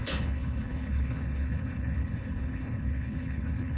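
A steady low room hum with one sharp click about a third of a second in.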